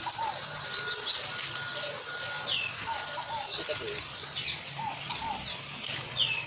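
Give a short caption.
Birds chirping over and over, short quick calls that sweep down in pitch.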